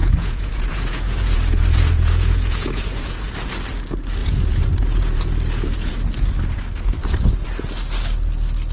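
Thin plastic rubbish bag rustling and crinkling as it is handled, in a run of short crackles, over a steady low rumble.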